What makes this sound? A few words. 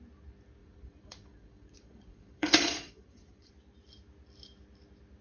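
metal object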